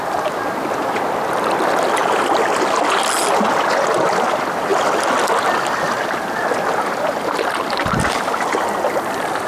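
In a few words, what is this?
waves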